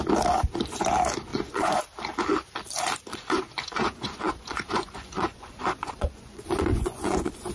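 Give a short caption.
Close-miked chewing of a mouthful of chalk.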